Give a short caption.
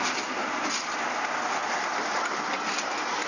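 Diesel locomotives rolling slowly past at close range, their bogie wheels clicking and clacking over rail joints and pointwork under a steady low hum.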